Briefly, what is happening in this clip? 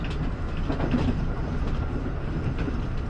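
Running noise of an electric train heard from inside the car.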